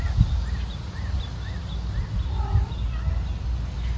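A small bird repeating a short high chirp about twice a second, with another call near the end. Wind rumbles on the microphone underneath.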